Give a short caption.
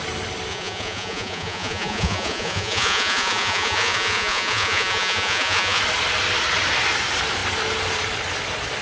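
Skirt steak sizzling in hot oil in a frying pan over a steady low hum.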